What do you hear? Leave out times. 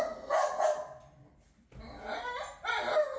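Small white spitz-type dog barking in bouts of several quick barks.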